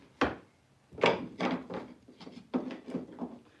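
Several sharp, irregular knocks with light rubbing in between, as small wooden boards and tools are set down and handled on a wooden work table; the loudest knock comes about a second in.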